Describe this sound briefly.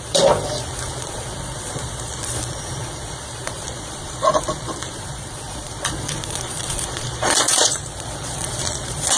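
Metal fork and knife clinking and scraping against a foil-lined roasting pan while cutting a cooked pot roast, in several short bursts with quiet pauses between.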